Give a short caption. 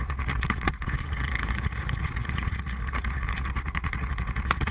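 An ATV engine running steadily while the quad rides along a rough dirt trail, heard close up from a camera mounted on the machine, with a strong low rumble throughout.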